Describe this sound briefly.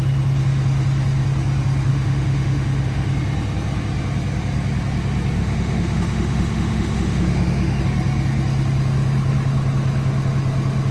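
2018 Ford F-250's 6.7-litre Power Stroke turbo-diesel V8 idling steadily.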